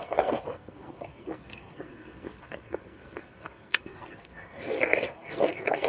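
Close-up eating sounds: chewing a mouthful, then a sharp click and a burst of biting and chewing into a piece of fried fish dipped in sambal about four and a half seconds in.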